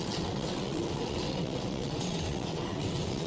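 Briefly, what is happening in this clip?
R160B Siemens subway car running at speed through a tunnel, heard from inside the car.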